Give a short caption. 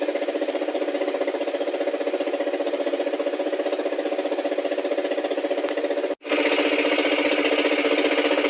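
Small boat's engine running steadily.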